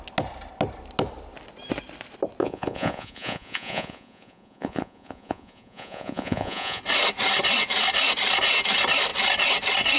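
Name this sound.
hand saw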